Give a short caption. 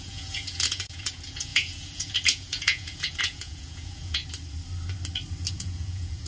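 Panch phoron seeds crackling and popping in hot oil in an aluminium pressure cooker.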